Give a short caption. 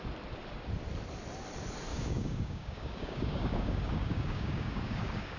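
Wind buffeting the microphone in a heavy low rumble, over the rush of small surf breaking and washing around a kayak.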